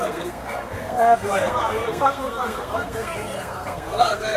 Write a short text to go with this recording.
Feira, Vendedor de cd's toca arrocha no seu carrinho de som. Market place, CD salesman plays arrocha in your sound car.